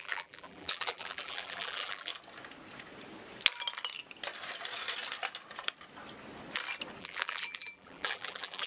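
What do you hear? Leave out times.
A metal ladle clinks and scrapes against a pot and ceramic bowls while boiled snails are scooped out, and the snail shells clatter into the bowls. There are repeated clinks throughout, and the first one rings on briefly.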